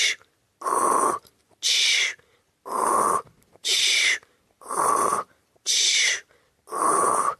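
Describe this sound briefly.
A person acting out loud, exaggerated snoring.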